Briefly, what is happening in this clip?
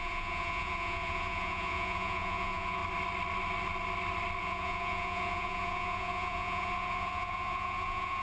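Motorcycle running at road speed.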